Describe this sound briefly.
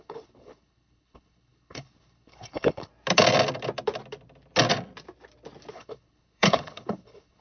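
Craft supplies being rummaged through and handled: irregular knocks, clacks and rustling, with hard plastic cutting plates knocking together as they are found and moved.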